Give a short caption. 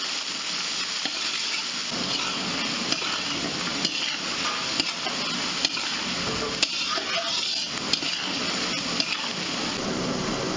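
Chopped onions sizzling steadily as they fry in hot oil in a large metal kadai, stirred with a flat metal spatula that now and then clicks and scrapes against the pan.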